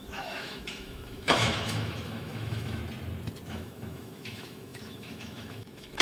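Work-handling noises: a sharp clattering knock about one and a half seconds in that rings off over about a second, faint rustles and ticks, and a short sharp click near the end.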